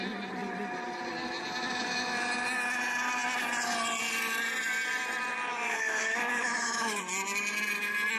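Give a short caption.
Radio-controlled racing boats running flat out, several engines at once, their pitch sliding up and down as the boats pass.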